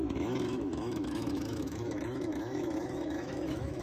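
Stand-up jet ski engine running loud, its pitch rising and falling about twice a second as the throttle is worked.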